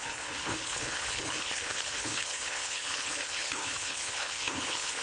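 Chopped onion and curry leaves sizzling steadily in hot oil in a kadai. In the second half a metal spoon stirs them, with a couple of sharp clicks against the pan.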